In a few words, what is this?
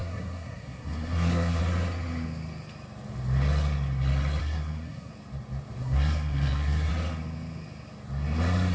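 vehicle engine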